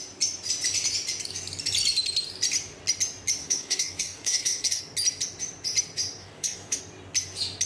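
Lovebirds chattering: a dense stream of sharp, high-pitched chirps, with quicker runs of rapidly repeated notes about one and a half seconds in and again near the end.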